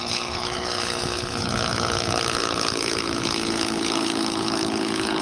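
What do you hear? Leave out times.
Petrol-converted model aircraft engine running in flight. It grows louder and drops in pitch as the plane passes close.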